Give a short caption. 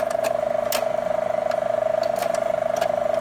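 Kodak Carousel slide projector running with a steady hum from its cooling fan.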